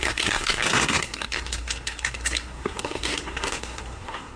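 Plastic bags of parts crinkling and a plastic tray clattering as the tray is handled and moved away: a dense run of crackling and clicks in the first second or so, then sparser rustles and clicks.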